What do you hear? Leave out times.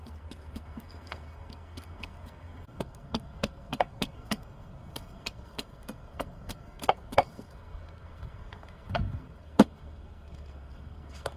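A large knife chopping a pumpkin on a wooden stump block: irregular sharp knocks, often several in quick succession.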